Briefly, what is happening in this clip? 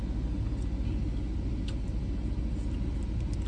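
Steady low rumble of a car, heard from inside the cabin, with a few faint clicks.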